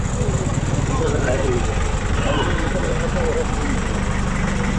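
A motor vehicle engine idling steadily close by, under faint scattered voices.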